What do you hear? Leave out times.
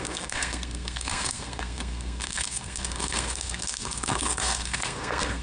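Clear cellophane shrink-wrap on a plastic Blu-ray case crinkling and tearing as fingers pick at it, in a run of irregular sharp crackles.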